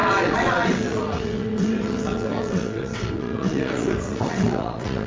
Ostviertel, Essen, Deutschland - panoptikum
panoptikum, gerlingplatz 4, 45127 essen